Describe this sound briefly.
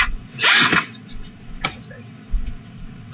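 A person's voice.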